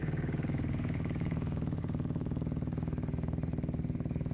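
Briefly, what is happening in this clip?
Honda CRF250's four-stroke single-cylinder engine, breathing through a full Yoshimura twin-pipe exhaust, catching on a cold start and running loud at a fast idle.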